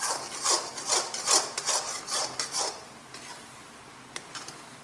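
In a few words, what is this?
spatula stirring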